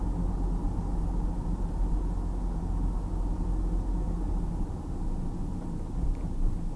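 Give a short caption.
Steady low engine and road rumble inside a motorhome's cab while it drives slowly through town.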